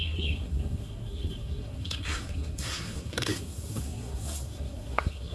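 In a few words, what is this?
book pages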